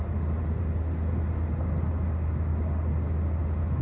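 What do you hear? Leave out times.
Steady road and engine noise inside a car cruising on a highway, dominated by a low drone.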